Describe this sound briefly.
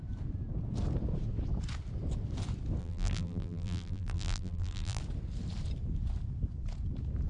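Footsteps crunching over dry brush and bare ground under a steady low rumble.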